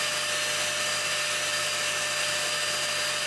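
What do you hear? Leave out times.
Ultenic P30 Combo pet-grooming vacuum running steadily, a constant motor drone with a steady whine, as its suction brush head works through a dog's coat.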